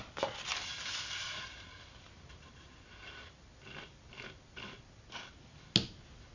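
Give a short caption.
Paper streamer rustling and crinkling as it is cut with scissors and wrapped around a wreath form. A few sharp clicks stand out.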